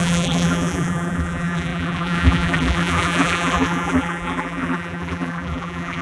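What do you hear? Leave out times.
Race-convoy cars and motorcycles passing close by one after another, about five passes, each swelling and fading.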